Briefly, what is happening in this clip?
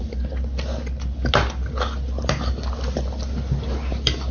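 A child eating cake from a bowl with a spoon: scattered soft clicks and scrapes of the spoon against the bowl, and quiet chewing.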